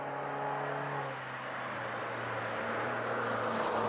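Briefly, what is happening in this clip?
Chevrolet Cruze's 1.3-litre engine and tyres as the car drives past, starting after a moment of near silence.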